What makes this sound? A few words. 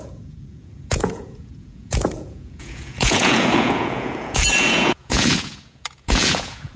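rifle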